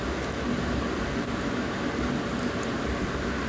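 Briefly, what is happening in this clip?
Raw chicken pieces and leek being pushed by hand onto bamboo yakitori skewers, a soft squishing, with a few brief sharp clicks, over a steady low machine hum.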